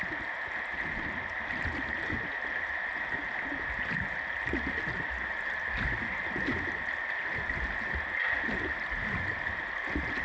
Ústí nad Labem, Česká republika - Pod vodou Milady
Hydrofon ze břehu zatopeného hnědouhelného lomu Chabařovice, dnes jezero Milada
Ústí nad Labem-město, Czech Republic, August 2016